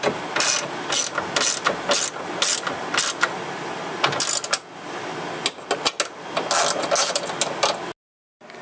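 Socket ratchet wrench clicking in quick runs while 10 mm bolts securing a car window regulator are tightened. It cuts off suddenly about eight seconds in.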